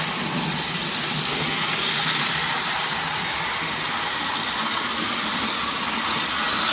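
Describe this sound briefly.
Battery-powered toy train running on plastic track: its small electric motor whirs steadily and its wheels rattle along the rails, the sound swelling and easing a little as it goes.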